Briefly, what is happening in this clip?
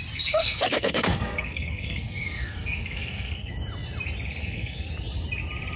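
Outdoor ambience: faint knocks and rustling.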